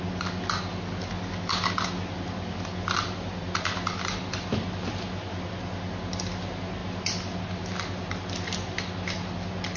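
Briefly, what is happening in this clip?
Scattered small plastic clicks and taps as AA batteries are fitted into a handheld battery-powered milk frother and its plastic housing is handled and closed, over a low steady hum.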